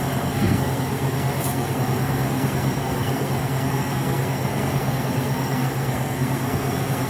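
Steady low hum of room noise, with a brief soft knock about half a second in and a faint click around one and a half seconds in.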